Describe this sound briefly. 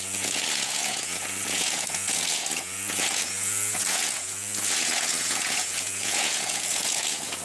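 Brush cutter's small engine running and revving up and down in repeated throttle surges.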